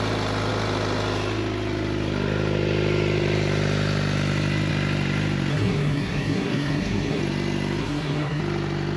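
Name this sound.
motorcycle engine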